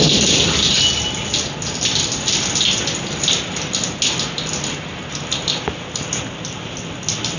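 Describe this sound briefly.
Wet squelching and swishing of hands working shampoo lather through long wet hair, in irregular bursts, with water dripping and splashing.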